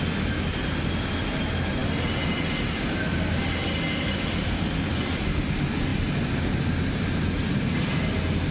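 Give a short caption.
Electric inflation blower running steadily to keep an inflatable bounce castle slide inflated: a constant low hum under an even hiss.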